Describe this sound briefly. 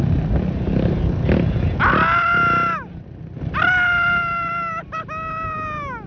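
Sport quad (ATV) engines revving.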